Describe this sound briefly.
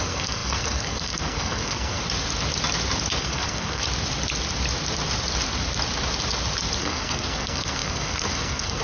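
Steady rain falling on wet stone paving: a constant hiss of drops with scattered sharper splashes of single drops landing in a thin layer of standing water.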